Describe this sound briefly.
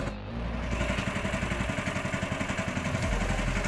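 Small boat's motor running steadily under way.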